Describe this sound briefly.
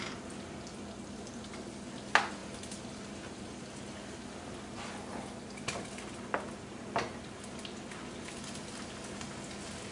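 Chopped onions sizzling in hot butter and olive oil in a frying pan, a steady hiss, with a few sharp knocks as the plastic bowl and wooden spoon strike the pan while the onions are scraped in.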